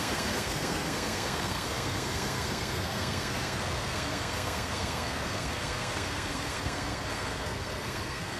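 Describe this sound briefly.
Model freight train rolling past on layout track: a steady rumble of wheels on rails.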